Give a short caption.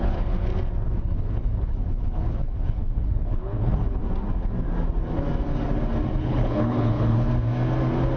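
Mazda Miata race car's four-cylinder engine heard from inside the cabin, held at high revs under power.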